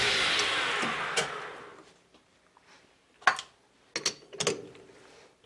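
A 12x36 import metal lathe coasting down to a stop after a facing cut, its running noise dying away over about two seconds. Then come a few sharp metal clicks and knocks as the three-jaw chuck is loosened to free the workpiece.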